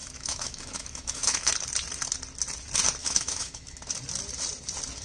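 Clear plastic bag holding an instruction manual crinkling as it is handled, in irregular crackles that are loudest about a second and a half and about three seconds in.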